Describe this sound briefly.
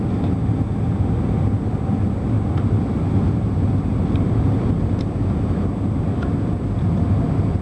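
Steady cabin noise inside an Airbus A320 on its landing approach: the constant low sound of the engines and the rushing air, unchanging throughout.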